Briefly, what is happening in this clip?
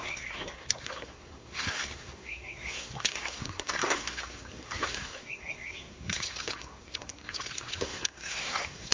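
A baitcasting reel being cranked while a hooked bass splashes and thrashes at the water's surface, in irregular bursts.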